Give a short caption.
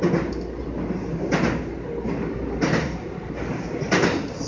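JR West 225 series electric train running over a steel truss bridge, heard from inside the driver's cab.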